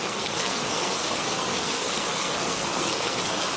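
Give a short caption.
Steady rain: an even, unbroken hiss.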